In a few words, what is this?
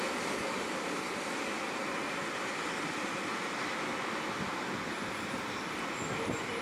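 train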